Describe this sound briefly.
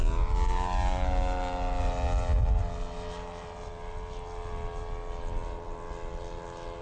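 Radio-controlled scale propeller model airplane flying past, its engine droning.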